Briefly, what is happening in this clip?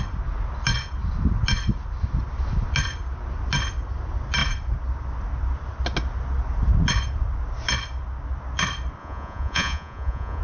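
Sledgehammer striking a metal stake to drive it into the ground.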